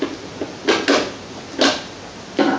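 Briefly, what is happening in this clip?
Scraping, rustling and clattering of things being handled in a string of short, irregular bursts, as a model railway controller is being plugged in.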